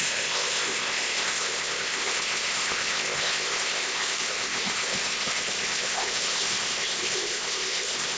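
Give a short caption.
Spring water pouring steadily from two pipe spouts and splashing into a shallow rocky pool: a continuous even rush.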